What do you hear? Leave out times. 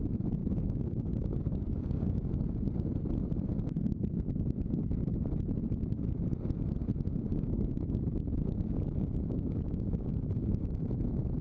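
Motorcycle riding steadily along a gravel road: engine running at an even pace, with wind noise on the helmet-mounted microphone. The sound is loud, mostly low-pitched, and does not change.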